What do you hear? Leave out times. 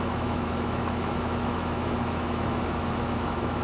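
Air-conditioning unit running with a steady, unchanging drone and a constant low hum.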